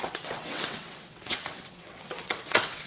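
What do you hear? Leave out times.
Flat-packed cardboard storage boxes being handled: irregular rustling and crinkling of plastic wrap, with light taps and scrapes of cardboard panels on a table.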